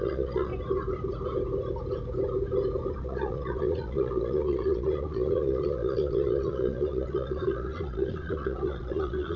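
A ship's engine and machinery hum: a steady droning tone that flutters quickly, over a low rumble.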